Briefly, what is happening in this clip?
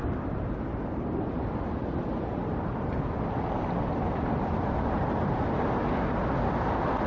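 Steady rush of road traffic on a busy street, swelling as vehicles pass and easing again.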